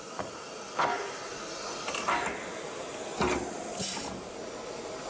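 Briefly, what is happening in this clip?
Compressed air blowing from an automatic tool change (ATC) spindle's pneumatic tool release when its button is pressed.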